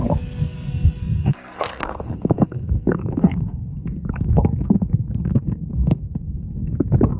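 Muffled low rumble of river water heard through a submerged camera microphone, with many sharp clicks and knocks; the rumble drops briefly about one and a half seconds in.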